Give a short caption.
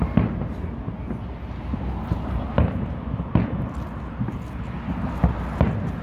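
Aerial fireworks shells bursting overhead.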